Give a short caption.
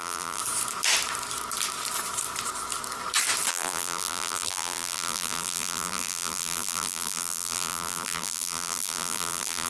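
Plastic shrink-wrap on a CD digipak being torn open and peeled away: irregular crinkling and crackling.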